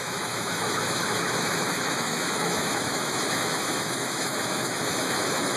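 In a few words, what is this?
rain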